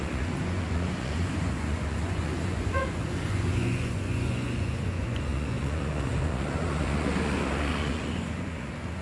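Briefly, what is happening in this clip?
Large coach's diesel engine running with a low, steady rumble as the bus creeps up the road, with road traffic around it.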